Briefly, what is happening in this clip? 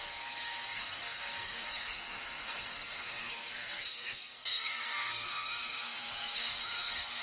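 Table saw ripping a wooden board, a steady loud cutting noise over the motor's hum.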